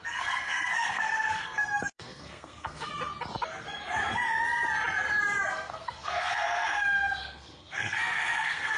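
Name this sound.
rooster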